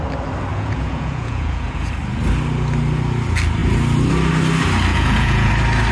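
Homemade go-kart's small engine revving up and easing off several times, getting steadily louder as the kart comes closer.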